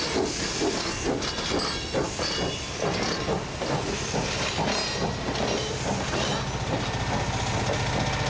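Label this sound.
steam train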